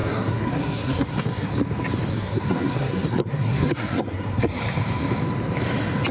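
Mountain bike rolling over rough trail: a steady rumble with irregular rattles and clicks from the bike and camera being jostled.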